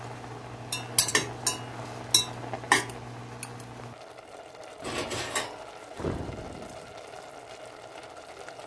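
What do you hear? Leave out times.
A utensil stirring noodles in a stainless steel pot, with many sharp clicks and knocks of the utensil against the metal.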